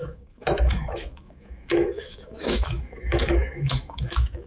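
Close-miked chewing and lip-smacking while eating with the hands: irregular wet mouth clicks and smacks with short gaps between them.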